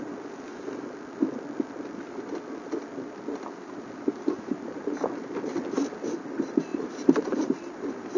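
Open game-drive vehicle moving slowly over a rough dirt track: a steady engine-and-road rumble with many rattles and knocks from the bodywork, coming more often in the second half.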